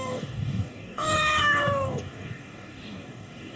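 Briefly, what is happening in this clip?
Domestic cat meowing.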